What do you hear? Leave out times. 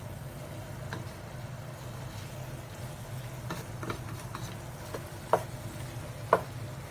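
Bok choy and mushrooms cooking in oyster-sauce gravy in a metal pot, with a wooden spatula stirring and knocking against the pot. Scattered clicks and knocks are heard.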